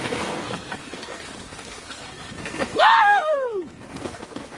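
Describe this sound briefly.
Mountain bike descending a steep dirt trail at speed: uneven rushing wind noise on the helmet camera's microphone with the bike rolling over the ground.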